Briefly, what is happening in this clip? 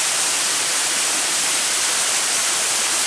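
Tall waterfall falling down a cliff face and spilling over rock: a steady, unchanging rush of falling water with a bright hiss.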